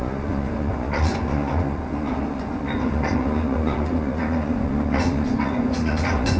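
Potain tower crane's drives heard from the operator's cab as the crane moves a hanging concrete bucket: a steady low hum with a held tone, and scattered clicks, more of them near the end.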